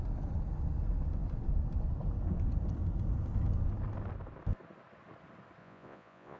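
Wind buffeting the microphone as a loud low rumble, which cuts off suddenly with a click about four and a half seconds in, leaving only a faint wind noise.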